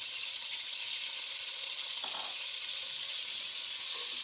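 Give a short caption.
Raw chicken pieces sizzling in hot oil with fried onions and ginger-garlic paste in a metal pot, stirred with a steel ladle.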